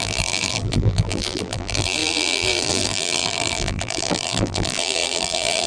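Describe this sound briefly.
Boat engine running under a steady hiss of wind and water. The hiss drops out abruptly a few times.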